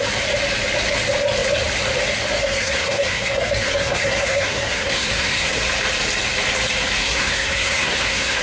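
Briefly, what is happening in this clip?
A creamy drink being stirred by hand in a plastic pitcher: steady swishing of liquid with scattered light clicks.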